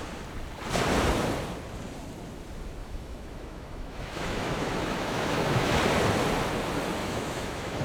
山水沙灘, Magong City - At the beach
At the beach, Sound of the waves
Zoom H6 Rode NT4